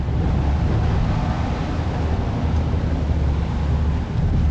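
Wind buffeting an outdoor microphone, a steady rumbling rush, over a low steady background hum.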